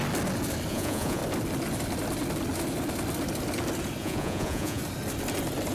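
Summer toboggan sled sliding fast down a stainless-steel trough: a loud, steady rumble of the sled running on the metal channel, with a few faint knocks.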